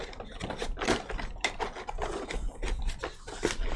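Cardboard and plastic packaging of a Pokémon card collection box being handled and opened: a string of irregular sharp clicks, crackles and crinkles, the sharpest right at the start and about a second in.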